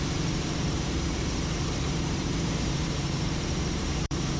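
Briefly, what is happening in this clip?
Helicopter in flight.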